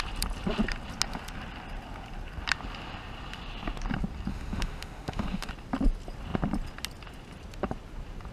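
Irregular clicks, scuffs and knocks of a climber's hands and shoes on rock while climbing, over wind rumbling on the microphone.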